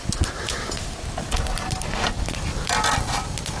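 Small wood campfire crackling: scattered sharp pops and clicks at irregular intervals, with a couple of brief louder bursts.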